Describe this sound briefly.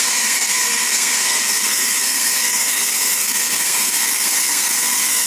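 Sawmill band saw running and cutting mango wood: a loud, steady, high-pitched hiss that does not let up.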